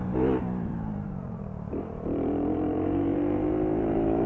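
Four-stroke moped engine gives a short rev, then its pitch falls as it slows. About two seconds in it pulls away, the pitch climbing steadily as it accelerates.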